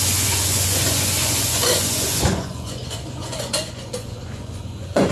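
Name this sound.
running water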